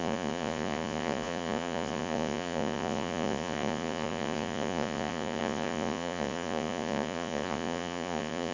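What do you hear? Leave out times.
Electric potter's wheel motor running at constant speed, a steady hum with one clear steady tone.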